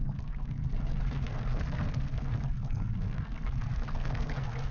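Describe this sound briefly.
Canoe paddle strokes.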